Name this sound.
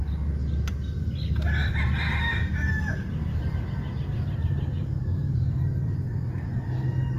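rooster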